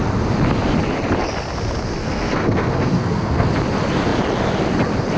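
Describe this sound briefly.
Wind rushing over the camera microphone while skiing fast, mixed with the scraping hiss of skis carving firm, packed snow, swelling with each turn.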